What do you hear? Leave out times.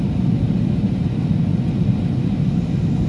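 Steady cabin noise inside a twin-jet airliner descending to land: the low rumble of the jet engines and rushing airflow.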